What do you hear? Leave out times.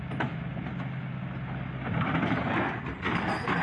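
A tipper truck's diesel engine runs with a steady low hum as the loaded trailer body is raised.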